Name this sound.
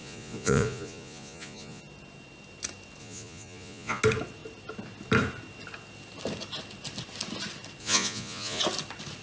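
candy wrapper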